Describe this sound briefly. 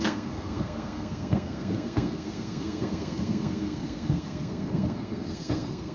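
Class 313 electric multiple unit pulling away from the platform and passing close by, its motor hum growing steadily louder as it gathers speed.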